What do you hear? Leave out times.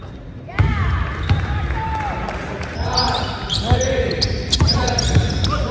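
Live basketball game sound in a gym: a ball bouncing on the hardwood court, with players and spectators calling out and talking, echoing in the hall.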